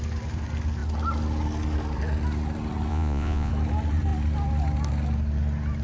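Tour boat's motor running steadily with a low hum, faint voices behind it.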